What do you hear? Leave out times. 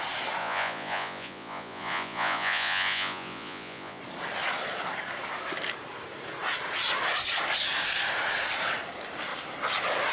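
Garden hose spraying water, a steady hiss that swells and dips in loudness as the water runs over hair and clothes.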